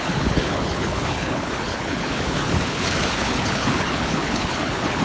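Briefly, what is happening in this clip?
Ocean surf washing and breaking against jetty rocks in a steady rush, with wind buffeting the microphone.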